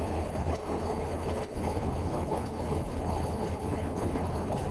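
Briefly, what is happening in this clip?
Diesel locomotives running as they roll slowly past, close by. Their engines make a steady low rumble, along with the sound of steel wheels on the rails.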